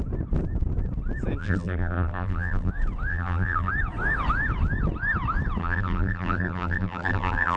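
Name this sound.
siren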